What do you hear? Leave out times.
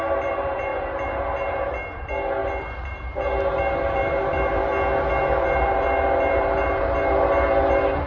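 Diesel freight locomotive's air horn, a Norfolk Southern ET44AC, sounding a run of long blasts with one short blast.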